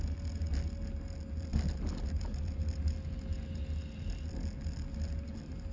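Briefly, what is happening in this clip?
Wind rumbling on the microphone of a camera moving along a road.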